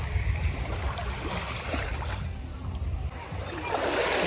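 Small waves lapping and washing up a sandy beach, with a wave rushing in over the sand near the end. A steady low rumble of wind on the microphone runs underneath.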